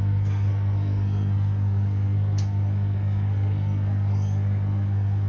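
Steady low electrical hum with a few fainter higher overtones, and one faint click about two and a half seconds in.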